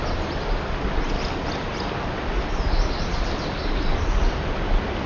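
Steady wind noise with a low rumble on the microphone, and a run of faint, high bird chirps between about one and a half and four and a half seconds in.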